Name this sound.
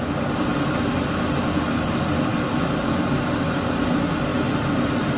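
frying meat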